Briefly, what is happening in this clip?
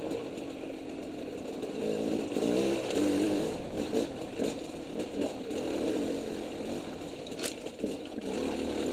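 Two-stroke dirt bike engine under way, revving up and dropping back over and over as the throttle is opened and closed.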